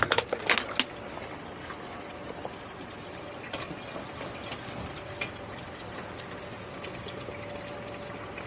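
Steady rush of water from a salvage pump pumping out a swamped boat, with a quick cluster of sharp knocks about half a second in.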